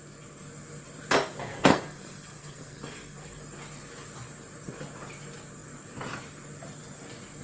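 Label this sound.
pot lid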